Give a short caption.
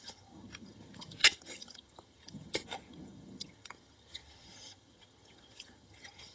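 Close-up eating sounds: chewing, mouth smacks and sharp clicks as cooked snails are sucked out of their shells and eaten.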